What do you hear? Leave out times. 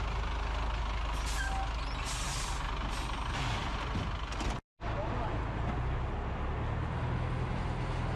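Fire truck engine running steadily under a broad hissing rush.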